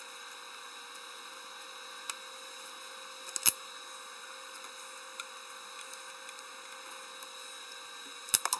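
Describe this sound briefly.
Scattered short clicks and knocks of metal and plastic engine parts being handled and fitted by hand in an engine bay, over a steady faint hum and hiss.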